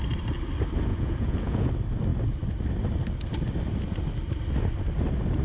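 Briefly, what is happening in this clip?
Steady wind noise rushing over the microphone of a moving bicycle, a constant low rumble with no breaks.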